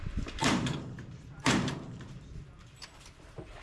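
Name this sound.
gunshot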